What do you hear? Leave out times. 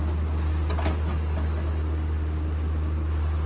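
Steady low machine hum, like a fan running, with a few faint knocks.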